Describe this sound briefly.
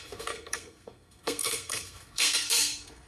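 Metal clicks and knocks from a 13 mm socket and spanner tightening a bolt on a metal bracket.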